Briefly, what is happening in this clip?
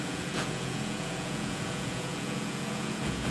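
Audi A8 D3 air suspension compressor running with a steady electric-motor hum.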